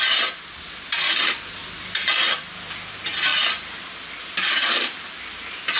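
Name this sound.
scraping tool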